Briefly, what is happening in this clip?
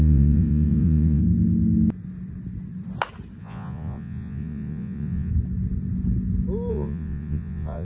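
Axe Inferno senior slowpitch softball bat hitting pitched softballs.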